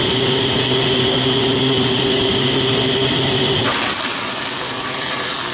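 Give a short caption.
Nisino combination jointer-planer running steadily, its cutter head humming with the hiss of planing as wooden pallet boards are fed over and through it. The sound jumps abruptly several times between passes.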